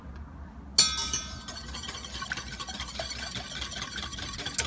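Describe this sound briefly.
A small whisk stirring milk and cocoa powder in a stainless steel saucepan, metal rattling and scraping quickly against the pan.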